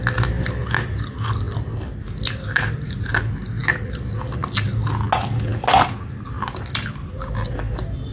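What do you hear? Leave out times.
Close-up sounds of a person biting into and chewing a crunchy, powder-dusted brittle food.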